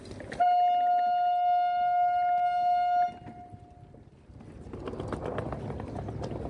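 Train horn sounding one steady single-note blast for about two and a half seconds, cutting off sharply with a short echo. A few seconds later a train's running noise builds up and holds.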